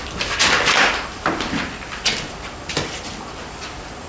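Wooden bed frame being handled and shifted: a scraping rustle with a sharp knock about a second in, then a few light knocks and ticks.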